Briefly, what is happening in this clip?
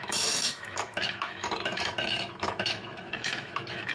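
Glass marbles rolling down a wooden HABA marble run's zigzag chutes, clicking and rattling against the wood and each other in a near-constant stream.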